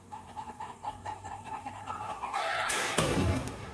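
Sudden loud blast of a large exploding rifle target, about six pounds packed into a tree stump, set off by a .22 round about two and a half seconds in. A deep rumble rolls on for about a second after it.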